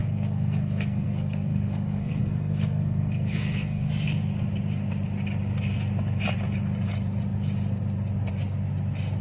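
A steady low machine hum, like an idling engine, runs throughout, with scattered short scuffs and clicks from shoes moving on paving. One sharper click about two-thirds of the way through is the loudest.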